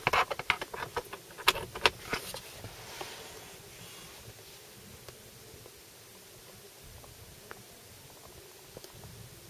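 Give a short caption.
Handling noise as a car's centre armrest lid is lifted and a USB lead is plugged into the socket inside.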